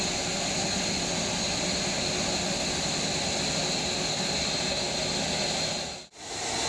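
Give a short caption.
Airbus A340-300's four CFM56 turbofans at taxi power: a steady jet hiss with a high whine.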